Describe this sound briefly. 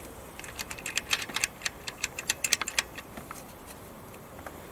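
Rapid small metallic clicks and clinks of a long socket wrench and the injector hold-down clamp being worked into place over a diesel injector.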